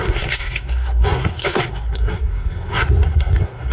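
Scattered light clicks and small metallic rattles of handling as the phone is carried to the trailer's open doorway, over a steady low rumble.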